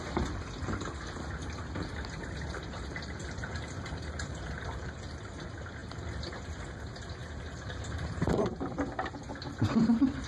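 Steady rushing water-like noise, with a few knocks and rubbing sounds from the handheld phone: a sharp knock about eight seconds in and a louder cluster of bumps near eleven seconds.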